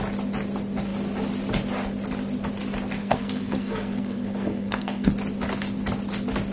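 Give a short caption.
Hands pressing and patting buttered sheets of dough on a wooden tabletop, making scattered, irregular soft taps and slaps, over a steady low hum.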